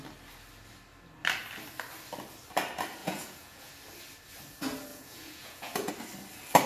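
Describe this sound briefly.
Irregular clicks and knocks of a thermal lunch jar's plastic lids and inner containers being opened, lifted out and handled, with a few louder knocks among them.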